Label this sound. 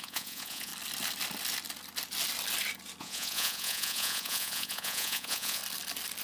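plastic crinkling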